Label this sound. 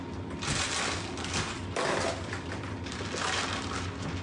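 marbles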